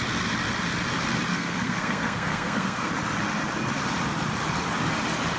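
Contec Omega 450 floor grinder running steadily, its electric motor humming under the hiss of the grinding head scraping carpet glue and filler off a mastic asphalt floor.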